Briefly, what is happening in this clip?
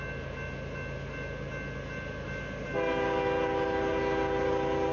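Air horn of an approaching BNSF freight train's lead GE Evolution-series (GEVO) locomotive sounding for a grade crossing.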